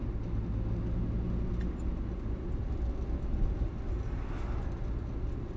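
1962 Morris Minor 1000's four-cylinder engine running steadily under way, heard from inside the cabin with road noise, the engine note dropping about two seconds in. One brief bump or knock sounds about three and a half seconds in.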